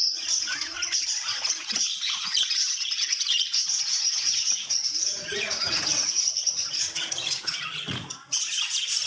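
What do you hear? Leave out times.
A colony of budgerigars chattering continuously, many birds calling at once in a dense, high-pitched mass of calls.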